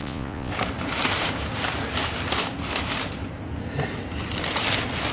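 Crumpled brown packing paper crinkling in irregular bursts as a cat burrows and plays in it.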